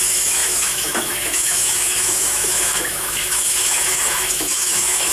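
Water running steadily from a handheld shower hose into a tub, a continuous even hiss.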